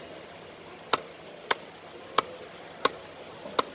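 A heavy butcher's knife chopping catla fish into pieces on a wooden log chopping block: six sharp strikes, roughly one every two-thirds of a second.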